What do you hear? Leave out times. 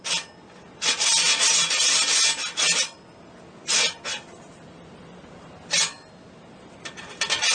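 MIG welding arc on a steel frame, switched on and off in bursts.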